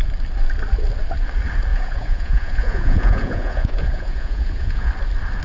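Underwater sound picked up by a submerged camera in shallow sea: a steady low rumble of moving water with a few sharp clicks scattered through it.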